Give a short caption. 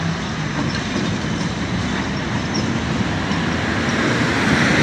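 A tram running on its rails.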